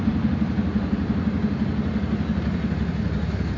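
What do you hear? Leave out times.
Road traffic on a city street: car and lorry engines running as vehicles pass.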